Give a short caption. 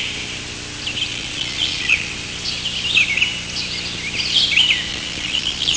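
Wild birds chirping and calling in woodland: many short, high calls overlapping throughout, over a faint low steady hum.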